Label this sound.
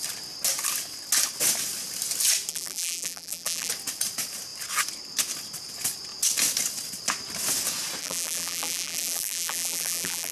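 rustling vegetation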